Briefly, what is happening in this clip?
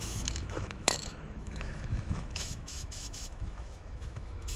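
Aerosol spray paint can spraying in short, repeated on-and-off bursts of hiss as pink paint is laid onto a wall, with a low rumble underneath.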